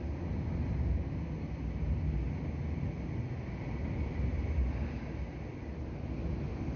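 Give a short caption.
Hong Kong Light Rail Phase III car running along the track.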